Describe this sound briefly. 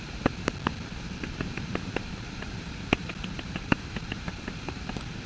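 Leather stamping tools from a basic 7-piece set being struck with a mallet on a strip of leather: a quick, irregular run of sharp taps over a low, steady rumble.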